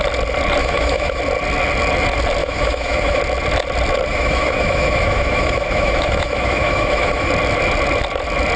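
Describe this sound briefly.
Riding noise from a trail descent.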